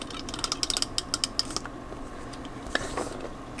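A quick run of small, sharp clicks and crackles from paper strips and tools being handled on a craft table. A few more clicks come about three seconds in.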